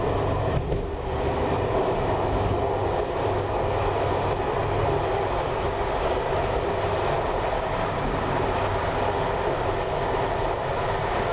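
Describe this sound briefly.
Train running along the track at speed, heard from inside the cab: a steady rumble of wheels on rail with a constant hum through it and a few faint clicks.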